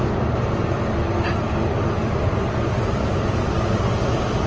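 Steady low hum and rumble inside an Otis Gen2 Regen machine-room-less lift car as it travels upward.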